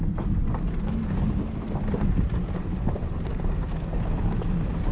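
Vehicle driving slowly on a rough dirt and gravel road, heard from inside the cab: a steady low engine and road rumble with scattered clicks and crunches from stones under the tyres.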